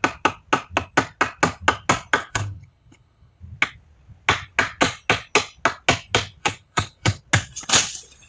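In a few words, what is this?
wood chopping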